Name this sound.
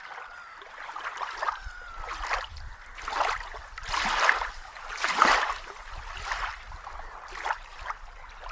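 water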